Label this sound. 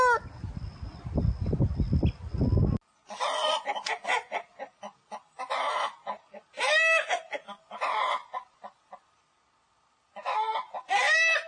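chicken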